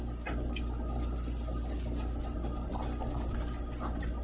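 Light rustling and small clicks of a plastic-wrapped photo set being handled, over a low steady hum.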